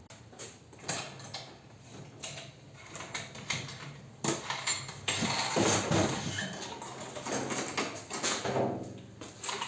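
Irregular metal clanks, knocks and scraping as a bench drill press head is loosened and lifted off its steel column by hand.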